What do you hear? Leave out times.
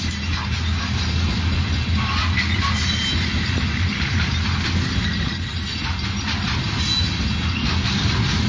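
Loaded coal hopper cars of a freight train rolling past: a steady low rumble of steel wheels on rail.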